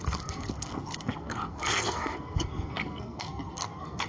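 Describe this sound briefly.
Close-miked chewing of chicken curry and rice eaten by hand.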